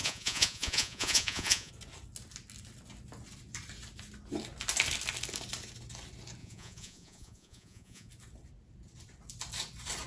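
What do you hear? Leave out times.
Crisp crinkling and tearing of a single-serve hot-chocolate mix packet being handled and opened, in a few short bursts with quiet between.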